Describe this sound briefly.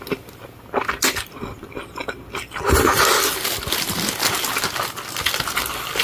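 Close-miked chewing and biting of a burrito.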